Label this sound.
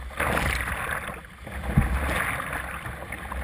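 kayak splashing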